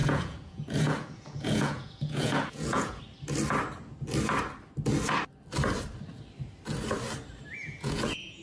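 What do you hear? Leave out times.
A kitchen knife chopping onions on a wooden cutting board.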